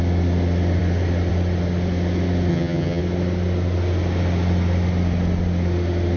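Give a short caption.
Cessna 150L's Continental O-200 four-cylinder engine and propeller droning steadily in cruise, heard from inside the cockpit.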